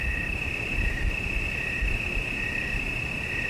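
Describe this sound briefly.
Crickets chirping.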